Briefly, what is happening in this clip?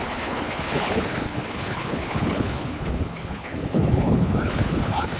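Ocean surf breaking and washing through shallow water, with wind buffeting the microphone.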